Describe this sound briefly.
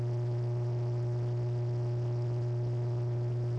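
Turboprop airliner's engines and propellers droning loudly in the cabin on the runway.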